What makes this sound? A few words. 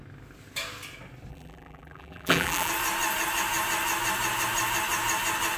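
jet ski engine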